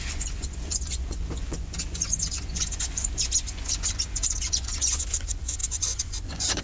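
1989 Chevrolet K2500's 5.7-litre small-block V8 running steadily under load as the truck climbs a steep hill, a constant low drone with a dense crackle of short clicks over it.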